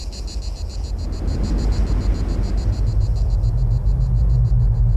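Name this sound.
crickets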